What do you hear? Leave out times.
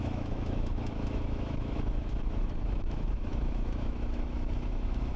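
Mondial RX3i Evo's 250 cc single-cylinder engine running as the bike rides over gravel, with tyres clattering on the loose surface.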